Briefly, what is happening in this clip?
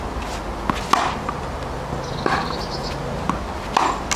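Tennis ball struck by a racket again and again in a groundstroke drill.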